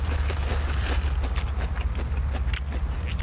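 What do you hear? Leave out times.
Close-miked chewing and biting of food: many sharp, wet mouth clicks at an irregular pace, over a steady low rumble.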